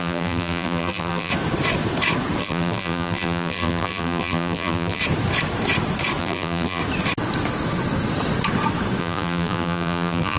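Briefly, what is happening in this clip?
Hand tool clicking against the metal fittings of a small single-cylinder diesel engine.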